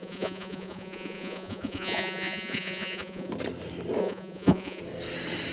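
Spinning reel being cranked against a fish on a bent rod, giving two whirring spells of about a second each. A single knock comes about three-quarters of the way through.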